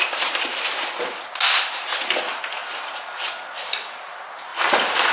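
Plastic side-release buckle on a nylon tool roll's strap clicking shut with one sharp snap about one and a half seconds in, amid rustling of nylon webbing and fabric as the strap is handled; a longer rustle near the end.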